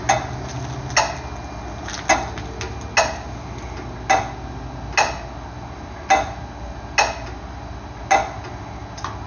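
A sharp mechanical click about once a second, about ten in all, the gaps alternating slightly shorter and slightly longer, from the 2006 Infiniti M45 in its self-diagnostic mode.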